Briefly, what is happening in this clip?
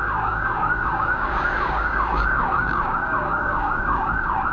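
Fire apparatus siren: a slow wail that rises and falls.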